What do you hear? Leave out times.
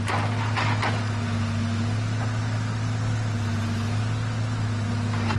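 Diesel engine of a log truck with a mounted knuckleboom loader running steadily, its pitch shifting a little now and then as the loader works, with several sharp knocks of logs being handled by the grapple.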